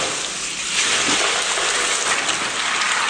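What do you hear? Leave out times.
Ice cubes poured from bags and clattering into a plastic-lined chest freezer in short, choppy cuts.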